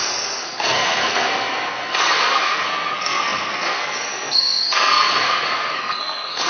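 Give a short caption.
A badminton rally on a wooden court.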